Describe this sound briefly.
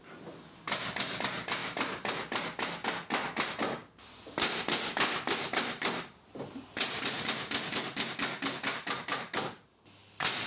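Tacwise KDH90V pneumatic angled framing nailer driving nails into timber boards in rapid succession.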